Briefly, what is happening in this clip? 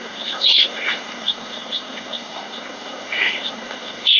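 Wild birds calling.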